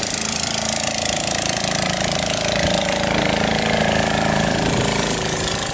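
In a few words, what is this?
boat engine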